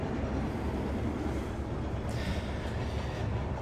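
A steady, low mechanical hum and rumble, like machinery running, with a brief soft hiss or rustle about two and a half seconds in.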